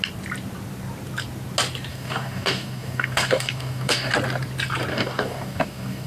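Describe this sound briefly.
Clusters of oysters being handled in shallow water: scattered sharp clicks and knocks of shell, with water dripping.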